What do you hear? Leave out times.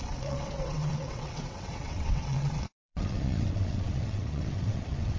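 Internal aquarium power filters running in a glass tank, a steady low hum with water churning and bubbling from the outlet jet.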